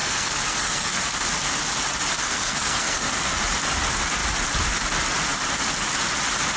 Soundscapes > Nature
Atmospheric river 2 10/24/2021
Heavy first rains. California
nature, atmospheric-river-rain-California, field-recordings, heavy-rain, rural, rain